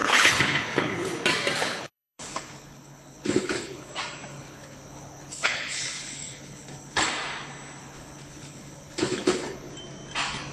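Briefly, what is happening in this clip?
Aluminium ingot stacking line running.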